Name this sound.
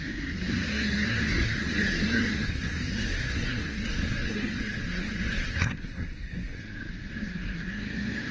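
ATV engine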